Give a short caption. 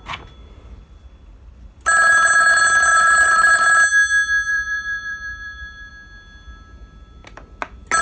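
Western Electric 2500DM Touch-Tone desk telephone's mechanical bell ringer ringing, rung from a line emulator. It rings in the standard US cadence.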